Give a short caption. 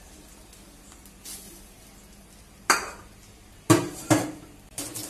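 Metal utensil clanking against metal cookware.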